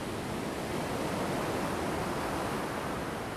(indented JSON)
{
  "title": "牡丹灣, Mudan Township, Pingtung County - Sound of the waves",
  "date": "2018-04-02 12:31:00",
  "description": "at the beach, Sound of the waves\nZoom H2n MS+XY",
  "latitude": "22.20",
  "longitude": "120.89",
  "altitude": "4",
  "timezone": "Asia/Taipei"
}